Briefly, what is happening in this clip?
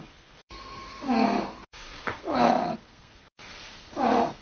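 A domestic cat calling again and again.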